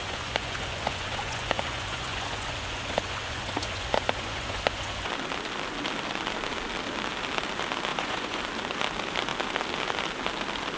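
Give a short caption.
Steady rain falling on wet ground and leaves, with many small drops ticking.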